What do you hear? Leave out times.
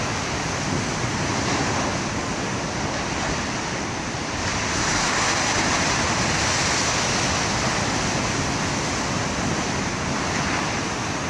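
Heavy ocean surf.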